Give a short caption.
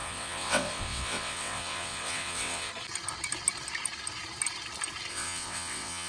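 Spring water running steadily.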